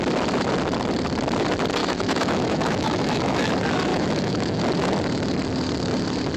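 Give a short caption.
Engine of a vehicle towing a sled, running steadily with its pitch shifting only slightly, over a rush of wind and travel noise.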